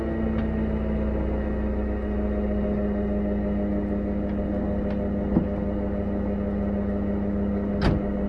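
Steady electric hum from the metre-gauge electric railcar, holding one even pitch over a low rumble. Two sharp clicks cut through it, a light one about five seconds in and a louder one about seven and a half seconds in.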